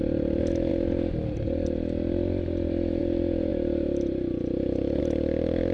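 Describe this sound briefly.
Dirt bike engine heard up close from on the moving bike, revving up through the gears: the pitch climbs.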